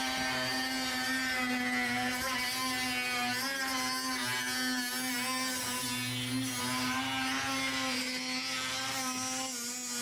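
Handheld power tool cutting a plastic valance, running steadily with a machine whine whose pitch wavers slightly as it is worked through the plastic, over a loud hiss.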